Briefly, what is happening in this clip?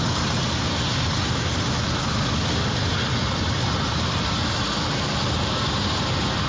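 Freight train's covered hopper cars rolling past close by: a steady rumble and hiss of steel wheels on the rails, even throughout.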